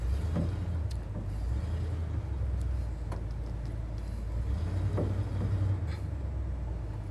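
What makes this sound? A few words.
truck engine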